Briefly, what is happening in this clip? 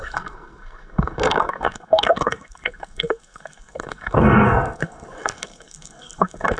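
Water sloshing and gurgling around a diver's action camera at the sea surface and underwater.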